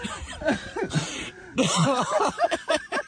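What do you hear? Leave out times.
A man's breathless, excited laughter in three spells of quick breathy pulses.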